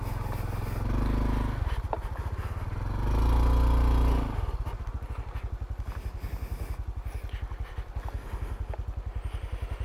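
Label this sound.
motorcycle engine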